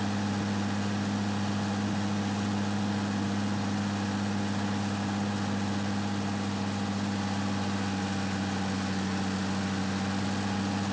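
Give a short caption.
Massey Ferguson 399 tractor's six-cylinder diesel engine running steadily at an even pitch while the tractor drives along, heard loud and close from the driver's seat.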